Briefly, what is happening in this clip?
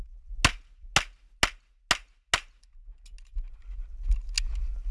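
Semi-automatic pistol fired in quick pairs, about twenty shots over the stage, with short pauses of low rumble between strings as the shooter moves between shooting positions.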